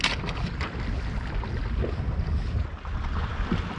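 Wind rumbling on the microphone by the sea, with a steady wash of sea and surf behind it. A few brief clicks come within the first half-second.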